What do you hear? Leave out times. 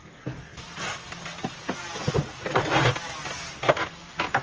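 Pallet-wood slats knocking and clacking against one another as the hinged fan of slats is handled.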